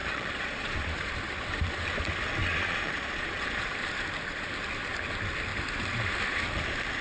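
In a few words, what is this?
river water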